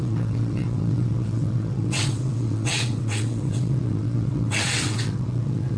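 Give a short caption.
Springer spaniel sniffing hard in short bursts, nose to the base of a washing machine, on the scent of a small animal hiding there.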